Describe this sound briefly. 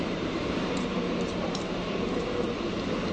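Restaurant din of many background voices over a steady low hum.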